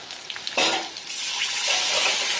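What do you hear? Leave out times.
Spice paste sizzling in oil in a metal wok while a spatula stirs it, scraping and tapping against the pan.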